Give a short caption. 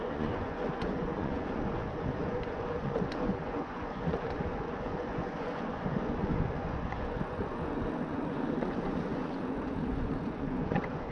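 Wind rushing over an action camera's microphone and tyre noise from an e-mountain bike riding at speed.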